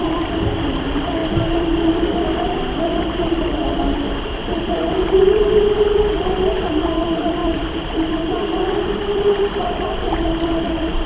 Noite em Noagozelo, junto ao rio. Mapa Sonoro do rio Douro. Night soundscape ant Nagozelo do Douro. Douro River Sound Map
18 August 2010